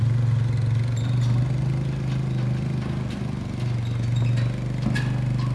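ATV engine idling steadily, with a few short light metallic clinks over it.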